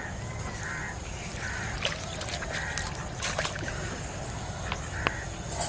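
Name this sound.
duck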